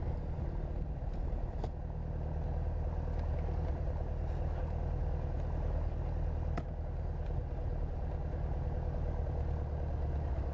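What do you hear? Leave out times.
Piper Archer II's four-cylinder Lycoming engine running steadily at low taxi power, heard inside the cabin, with a few faint clicks.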